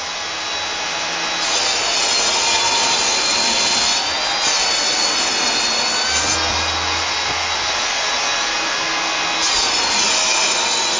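Table saw running and ripping a sheet of panel stock into 12-inch strips. The blade's cutting noise grows louder in stretches, about one and a half seconds in and again near the end.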